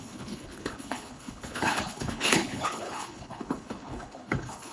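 Cardboard packaging being handled: an inner box slid out of its printed cardboard sleeve and its flaps folded open, giving irregular scraping and rustling that is loudest about two seconds in.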